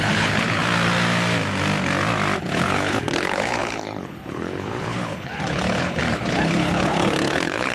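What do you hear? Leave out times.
Racing ATV engines revving hard as they climb a dirt hill.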